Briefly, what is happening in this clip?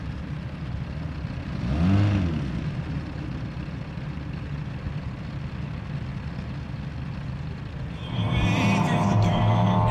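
Petrol engines of large-scale model biplanes running steadily at low throttle.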